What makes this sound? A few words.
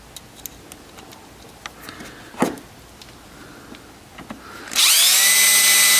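drill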